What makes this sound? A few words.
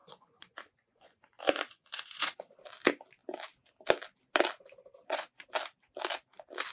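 chewing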